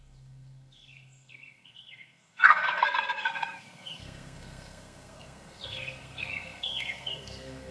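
A wild turkey gobbler gobbles once, loud and sudden, about two and a half seconds in, the call lasting about a second. Small songbirds chirp in short falling notes before and after it.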